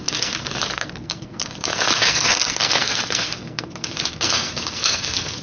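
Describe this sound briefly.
Strips of thin plastic bags of diamond-painting drills crinkling as they are handled and shuffled.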